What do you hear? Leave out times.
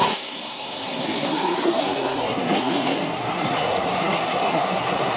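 Electric train noise.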